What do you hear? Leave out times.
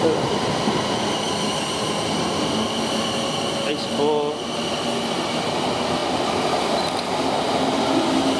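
Class 450 Siemens Desiro electric multiple unit pulling out along the platform: a continuous loud rumble of wheels on rail with a steady electric whine from its traction equipment as it gathers speed.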